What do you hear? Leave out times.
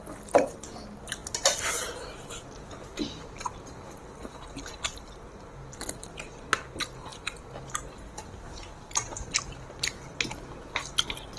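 Close eating sounds from two people eating rice and curry by hand: chewing, with many short clicks and smacks scattered throughout, and fingers working rice on steel plates.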